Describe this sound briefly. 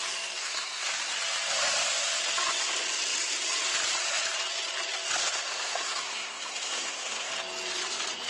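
Hart stick vacuum running with a steady motor whine while sucking up a pile of multicoloured confetti-like debris from carpet, the pieces crunching and crackling in constant quick clicks as they rattle up into the dust bin.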